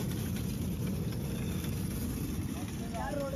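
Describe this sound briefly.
Highway traffic.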